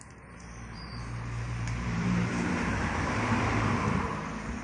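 A road vehicle passing: a rush of engine and tyre noise that swells, is loudest about three seconds in, then fades, over a low steady hum.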